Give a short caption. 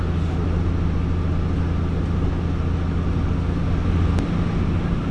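Interior running noise of a Nippon Sharyo diesel multiple unit under way: a steady low engine drone over wheel-on-rail noise.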